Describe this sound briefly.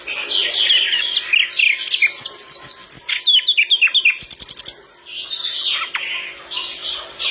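Brown-chested jungle flycatcher (sikatan londo) singing vigorously: a long, varied run of quick chattering and trilling phrases with only brief pauses.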